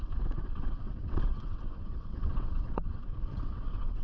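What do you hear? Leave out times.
Canyon Strive full-suspension mountain bike ridden fast down a dirt bike-park trail.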